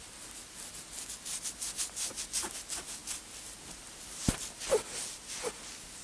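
Fingertips massaging and scratching a braided scalp between cornrows: a run of quick, faint scratching strokes. About four and a half seconds in there is one sharp knock, followed by two short squeaks.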